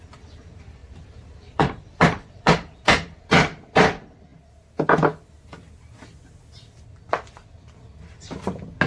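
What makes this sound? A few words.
hand saw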